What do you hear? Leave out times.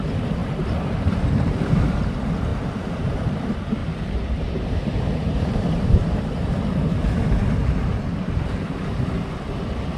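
Sea surf washing over a rocky shoreline, with wind buffeting the microphone.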